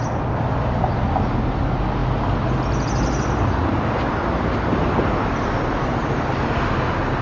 Soundscapes > Urban
Quai de L'agly haut d'escalier vers l'Algy MS Raw - 2025 04 02 08h35 Rivesaltes
Subject : Ambience recording from the top of the stairs at Quai de L'algy. Facing the river. Date YMD : 2025 04 02 Location : Rivesaltes 66600 Pyrénées-Orientales, Occitanie, France. Hardware : Zoom H2N MS RAW mode. Weather : Grey Sky, Little to no wind. Processing : Trimmed and Normalized in Audacity.